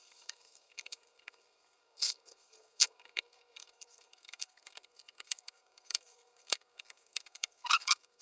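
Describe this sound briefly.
Plastic retaining clips being worked and pried out of a car's bumper and rubber liner: an irregular run of sharp clicks, small snaps and rattles, with no steady machine sound behind them.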